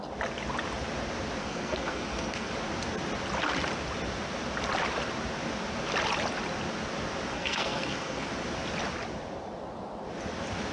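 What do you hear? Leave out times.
Footsteps wading through a shallow, rocky creek.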